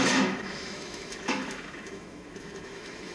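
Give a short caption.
A chrome tap's cartridge is being worked loose over a stainless steel sink.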